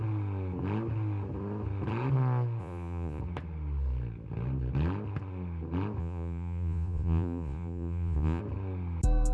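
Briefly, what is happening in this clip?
Honda Civic coupe's engine revved over and over through its exhaust.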